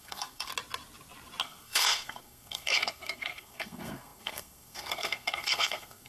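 A cracked white plastic DVD keep case being opened and handled. There is one loud plastic snap about one and a half seconds in, then scattered light clicks and rattles as the case and the disc on its hub are handled.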